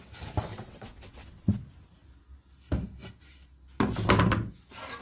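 Round wooden placemats being handled, lifted and set against one another, giving a few separate wooden knocks and thunks, loudest in a short clatter about three and a half seconds in.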